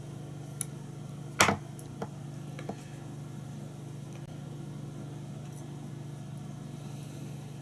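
Small clicks of fly-tying tools and fingers at the vise: a few short, sharp clicks, the loudest about two seconds in, over a steady low hum.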